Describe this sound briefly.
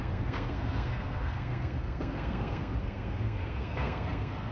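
Funfair ambience: a steady low rumble, with faint voices and two short knocks.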